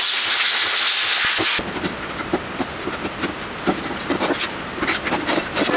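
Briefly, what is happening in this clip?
Abrasive sandblasting of a diesel engine part: a steady, even hiss of the blast hose, stripping the old red paint.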